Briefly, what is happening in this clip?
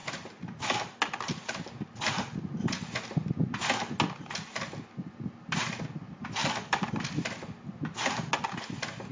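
Air-driven Star sizer-lubricator cycling under foot-pedal control: a 10-inch double-acting air cylinder drives the ram through stroke after stroke, sizing cast bullets.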